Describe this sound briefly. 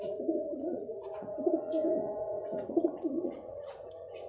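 Racing pigeon cooing in repeated low bouts.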